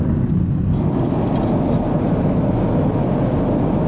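Gas forge burner running with a loud, steady rush while the forge is lit and at heat.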